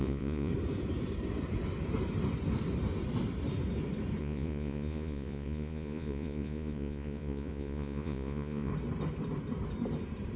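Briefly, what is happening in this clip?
Freight train of tank cars and open hopper cars rolling through a grade crossing: a steady rumble and clatter of steel wheels on rail.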